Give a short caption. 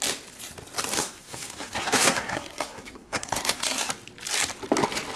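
Plastic and foil wrapping crinkling and tearing in irregular crackly bursts as a trading card box is unwrapped and its foil card packs are torn open.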